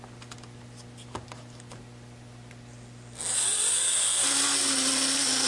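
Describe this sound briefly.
1960s Lindberg HO-scale switcher locomotive running on the track: its small electric motor, gears and belt drive whir with a high whine in three spurts.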